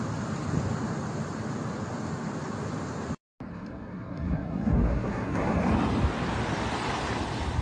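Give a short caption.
Steady, loud roar of cyclone-driven surf, wind and heavy rain.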